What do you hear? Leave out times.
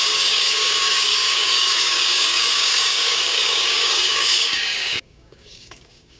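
Worm-drive circular saw cutting 3/4-inch plywood, running with a steady whine.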